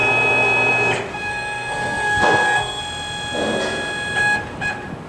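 Tormach CNC lathe running, its motors giving a steady multi-tone whine over a low hum as the indexable drill is fed back in toward the bore. About a second and a half in the whine changes pitch and turns quieter, a few short noisy bursts follow, and the whine stops near the end.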